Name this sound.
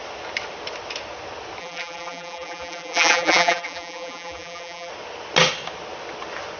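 gel blaster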